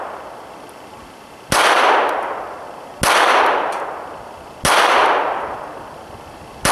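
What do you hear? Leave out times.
Smith & Wesson M&P 22 pistol firing CCI standard-velocity .22 LR rounds in slow, deliberate fire.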